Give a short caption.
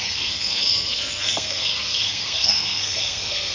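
Nature soundscape of animal calls: a dense, continuous chorus of high chirps and trills.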